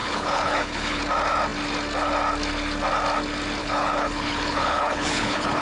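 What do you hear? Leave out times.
A car passing on the road.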